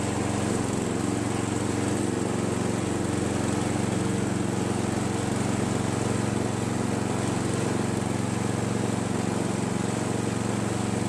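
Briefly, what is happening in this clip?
Craftsman 13.5 hp rear-engine riding mower's small gasoline engine running steadily, shortly after a cold start on choke.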